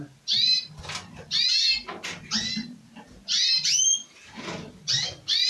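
Small cage birds chirping in a bird room: a run of short calls, each a quick cluster of high falling notes, coming about once a second.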